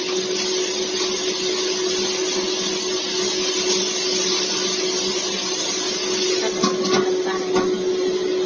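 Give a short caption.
Long beans and tofu sizzling in a hot wok: a steady hiss, with a steady hum beneath it and a few faint clicks.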